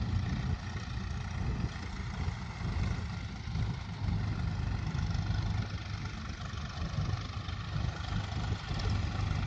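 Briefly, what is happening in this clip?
Diesel engines of a Sonalika DI 35 tractor and a Swaraj 855 tractor running steadily side by side, the Swaraj driving a soil loader that fills the trolley with earth. A deep, even engine hum with steady higher whirring tones above it.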